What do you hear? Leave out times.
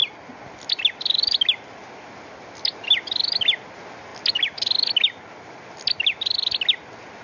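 Caged prenjak (prinia) singing. A few scattered chirps, a brief pause.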